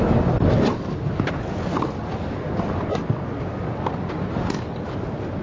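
Tennis rackets striking the ball in a rally: a series of sharp pops roughly a second apart, over a low crowd murmur.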